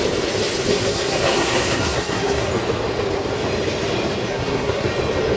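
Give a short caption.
BNSF intermodal freight train, highway trailers on flatcars, rolling past in a steady rumble.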